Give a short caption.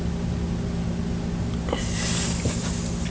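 A steady low electrical hum.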